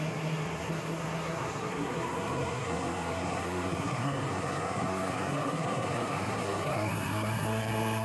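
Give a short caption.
Truck engine and road noise heard from inside the cab while driving, towing a trailer: a loud, steady low drone, with a faint high whine that slowly rises in pitch.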